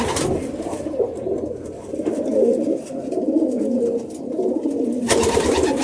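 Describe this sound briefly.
Many racing pigeons cooing continuously in a small loft, a dense overlapping chorus.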